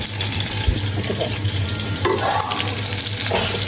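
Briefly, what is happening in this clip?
Sliced onions frying in hot oil, a steady sizzle, with a low hum underneath.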